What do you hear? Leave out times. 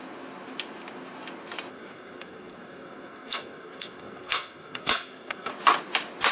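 Sharp plastic clicks and snaps as the snap-fit clips of an HP G71 laptop's screen bezel are pried apart by hand.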